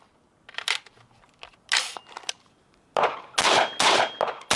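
AR-15 carbine firing a quick string of shots, about two to three a second, beginning about three seconds in. Two fainter sharp cracks come in the first two seconds.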